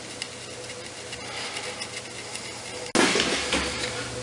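Light clicks and taps of small tools over a steady electrical hum, then, after an abrupt cut about three seconds in, the loud steady hiss of a hot-air rework station blowing, as used for lifting or reflowing the eMMC flash chip.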